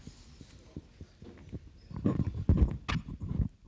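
A run of low thumps and knocks, loudest in the second half, with a sharp click about three seconds in.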